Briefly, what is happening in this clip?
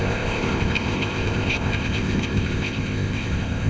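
Sportbike engine heard on board at speed.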